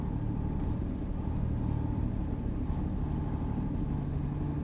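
Semi-truck's diesel engine running steadily with road noise, heard from inside the cab while driving.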